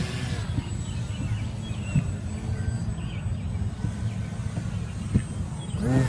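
Radio-controlled Cub model airplane flying past, its motor and propeller whine sweeping up and down in pitch as it passes and changes throttle, with the closest, loudest sweep near the end.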